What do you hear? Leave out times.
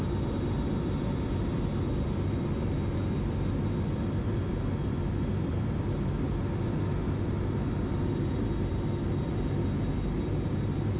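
Airbus A320-family airliner's jet engines running, with air rushing past, heard inside the cabin beside the wing as the plane climbs after takeoff. A steady, unchanging drone with a few faint steady tones on top.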